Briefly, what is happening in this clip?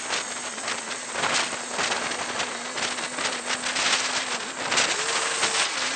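Caterpillar 14G motor grader's diesel engine running steadily under load, its pitch rising several times as it revs up to push. Gravel crackles and crunches as the blade and tyres work the pile.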